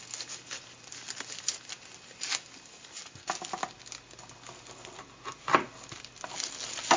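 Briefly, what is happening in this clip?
Vegetable prep by hand: disposable plastic gloves crinkling, a chef's knife cutting asparagus and slicing garlic on a plastic cutting board, and broccoli florets being pulled apart. Scattered sharp knife knocks on the board stand out over the rustling.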